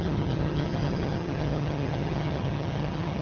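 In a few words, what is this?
diesel locomotive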